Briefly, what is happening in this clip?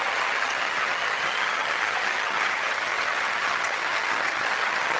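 Large audience applauding steadily in a sustained ovation, with an even, unbroken clapping that neither builds nor fades.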